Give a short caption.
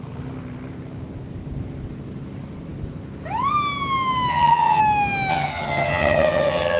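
A vehicle siren sounds.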